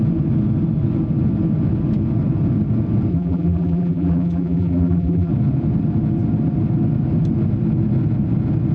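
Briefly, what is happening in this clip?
Steady jet cabin noise inside a Boeing 777-300 climbing after takeoff: engine drone and airflow heard from a seat over the wing, with a faint engine whine that slowly rises in pitch.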